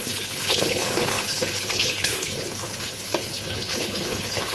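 Chopped onion sizzling in hot oil in a steel wok, with a steady hiss, while a metal ladle stirs it and now and then scrapes and knocks against the pan.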